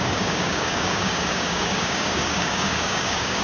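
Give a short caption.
Stockley Brook, swollen after heavy rain, pouring down a small stepped waterfall.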